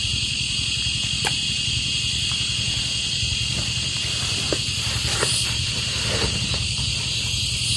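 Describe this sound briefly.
Steady high-pitched chorus of insects.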